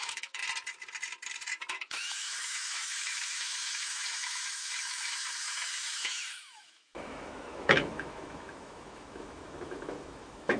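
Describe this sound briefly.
A wood chisel scraping old sound-deadening and debris off the steel rear cab panel of a 1941 Ford pickup: a steady scratchy scraping with brief breaks.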